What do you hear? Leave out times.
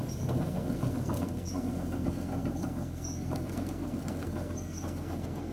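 Kubota GL46 tractor's diesel engine running steadily under way with a load of wood.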